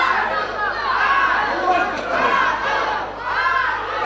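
Crowd of spectators shouting and calling out to the boxers during an amateur boxing bout, many raised voices overlapping.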